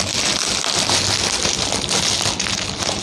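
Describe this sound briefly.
Plastic bubble wrap crinkling and rustling as it is pulled off a small packet by hand.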